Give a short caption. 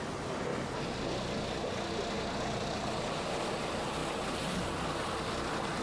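Speedboat running under way, its engine hum mixed with water rushing past the hull and wind on the microphone.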